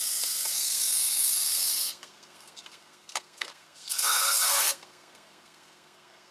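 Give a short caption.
Aerosol brake cleaner sprayed onto the starter mounting surface.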